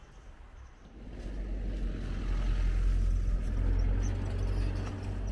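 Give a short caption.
An SUV driving past.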